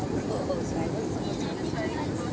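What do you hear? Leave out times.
Steady cabin noise of a jet airliner in flight, heard at a window seat beside the wing: the engines and rushing air make a loud, even noise.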